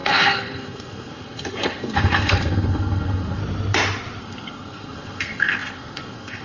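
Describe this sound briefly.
Eggs being cooked in a frying pan on a gas stove: scattered clicks and knocks of utensils and the carton, liquid egg whites poured into the pan, and a spatula stirring the eggs.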